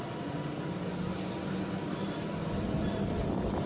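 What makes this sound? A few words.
machine hum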